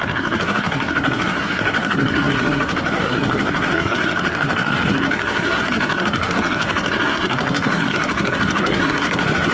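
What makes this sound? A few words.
tractor engine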